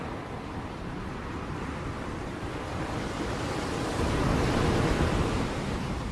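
Ocean surf: a continuous wash of breaking waves, swelling louder about three and a half to four and a half seconds in and then easing.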